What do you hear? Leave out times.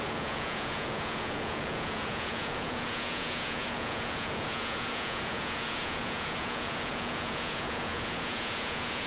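Motor of a radio-controlled Wilga model airplane, picked up by its onboard camera: a steady hum under a loud, even rushing noise.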